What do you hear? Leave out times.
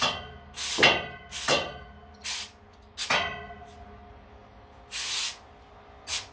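Stiff-bristled push broom sweeping a concrete floor.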